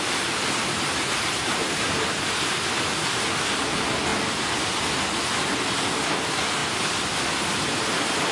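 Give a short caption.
Chili stem-cutting machine running: a steady, even rushing noise with no distinct rhythm or tone.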